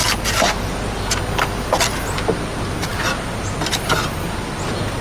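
Short scrapes and light taps of a trowel working hot tar along the edge of a torch-down bitumen membrane, several in the first two seconds, then sparser.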